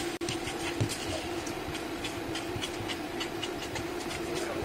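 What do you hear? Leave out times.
Marker pen scratching quick short strokes on paper, drawing a dashed cutting line, over a steady low background hum.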